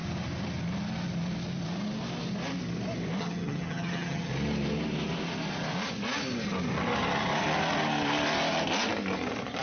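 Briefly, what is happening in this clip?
Loud car engine running and being revved several times, its pitch rising and falling over a steady exhaust rumble.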